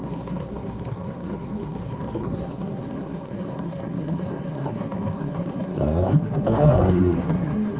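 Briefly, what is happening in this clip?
Mercury 3.3 hp two-stroke outboard motor starting and running in neutral with no choke.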